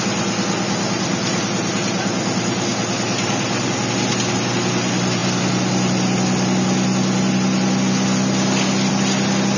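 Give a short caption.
Diesel engine of an MSRTC bus heard from inside the cabin while driving.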